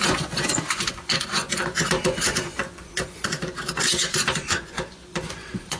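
Small screwdriver prying and scraping at an oven light socket and its wire terminals: irregular light metallic clicks and scratches.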